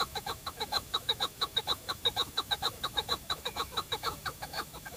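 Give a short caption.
Chukar partridge calling, faint.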